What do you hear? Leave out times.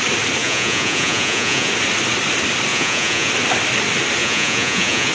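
Steady rush of running water from a mountain spring or stream, with a few short knocks.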